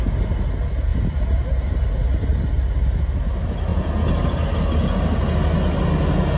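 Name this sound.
bulldozer engine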